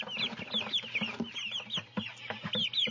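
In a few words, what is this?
chick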